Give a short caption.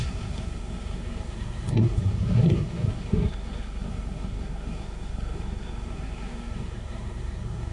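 Gusts of wind buffeting the car, heard from inside the cabin as several low swells of noise.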